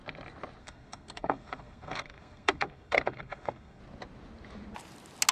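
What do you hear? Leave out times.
Light, irregular clicks and taps of gloved hands working at the plastic wiper-motor cover and its fasteners under a van's hood.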